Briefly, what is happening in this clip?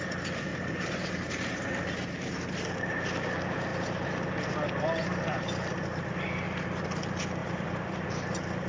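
Heavy diesel truck engine idling steadily with a constant low hum.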